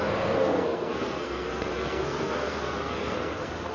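Steady background noise of a city street, an even hum of traffic and surroundings, with a faint held tone that bends slightly in the first second or so.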